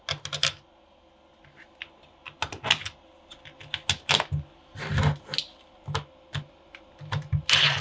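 Small plastic clicks and taps as screws are handled and set into the holes of a DeWalt 18V battery pack's plastic case. Near the end a power driver runs in short, louder spurts, driving a screw home.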